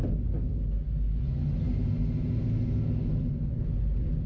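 Chevrolet 350 V8 with headers and Flowmaster-style dual exhaust, running steadily at low speed, heard from inside the cab of a 1970 Chevrolet C-10 pickup.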